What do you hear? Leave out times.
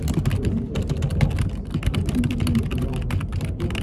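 Fast typing on a computer keyboard, a dense run of key clicks with brief pauses.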